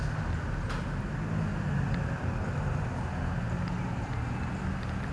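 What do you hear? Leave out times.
Street traffic noise, with a vehicle engine running close by as a low, steady hum that shifts slightly in pitch.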